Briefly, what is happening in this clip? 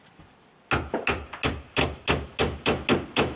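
A roofer's shingle hatchet hammering a larch roof shingle down onto a wooden batten.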